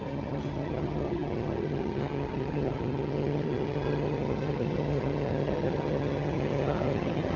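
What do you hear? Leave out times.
Stockholm Metro C14 train pulling out of a station, heard from inside the car. The traction motors' whine rises steadily in pitch as the train gathers speed, over the low rumble of the running gear.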